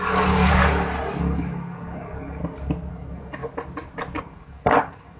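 Paint sponge being worked against a wall: a brief scrubbing rustle at the start, then scattered light taps as it dabs paint on. One sharp knock about five seconds in is the loudest sound.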